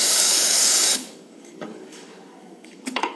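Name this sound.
compressed air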